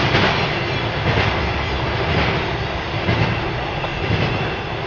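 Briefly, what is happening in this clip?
Freight train passing.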